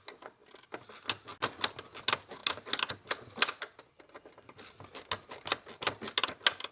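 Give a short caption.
Ratchet wrench clicking in quick runs with short pauses as it drives a door-hinge bolt in.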